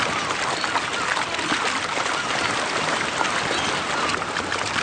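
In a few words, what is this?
water splashing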